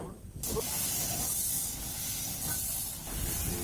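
Steady steam hiss from the Stephenson class 3C steam locomotive No. 2037, starting about half a second in after a sharp click.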